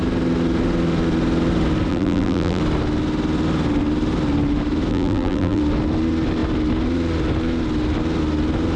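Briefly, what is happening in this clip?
Dune buggy engine running steadily under way.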